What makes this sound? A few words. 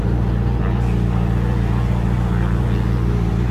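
motorcycle engine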